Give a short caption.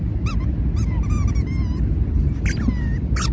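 Labradoodle whining in short, high, squeaky cries that bend in pitch, over and over in clusters, worked up with excitement while digging a hole in sand. A steady low rumble runs underneath.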